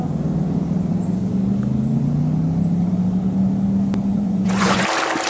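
Steady low drone of a distant engine, its pitch drifting slowly upward. About four and a half seconds in, the drone gives way abruptly to a loud rushing hiss.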